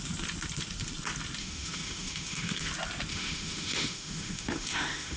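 Campfire crackling with a faint steady sizzle from the cooking grill. A few sharp pops stand out, the loudest about a second in.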